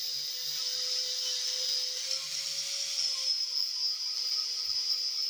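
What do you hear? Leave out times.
Angle grinder running with a steady high whine, its red abrasive disc grinding the steel blade of an antique file knife to take off rust.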